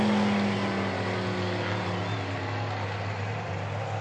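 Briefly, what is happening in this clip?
Drag car's engine running loud at high revs, its pitch dropping as the car comes past and slows. It settles to a lower, quieter steady run as the car rolls to a crawl after an out-of-shape run.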